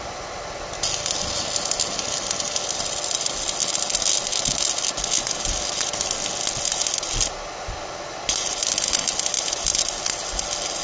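Stick (arc) welding on steel reinforcing bars: the electrode's arc crackles and sizzles steadily, starting about a second in, breaks off for about a second around eight seconds, then strikes up again.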